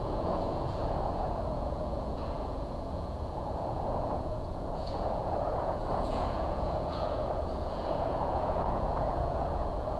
Wind in a metallic stairs structure, recorded with a contact microphone.